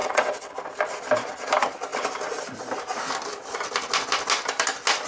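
A toothbrush scrubbing back and forth over the ridged plastic hull of a vintage Imperial Shuttle toy, a continuous scratchy rubbing studded with small clicks as the bristles catch on the moulded edges. The clicks come sharper and louder about four seconds in.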